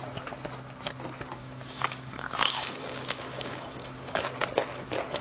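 Close-up biting and chewing of a crispy battered fried piece of food, with short crackles and mouth clicks and one loud crunch a little under two and a half seconds in.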